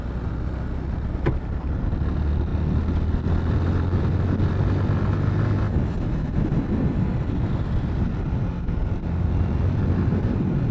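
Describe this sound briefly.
Motorcycle being ridden at road speed: steady engine hum under wind and road rumble.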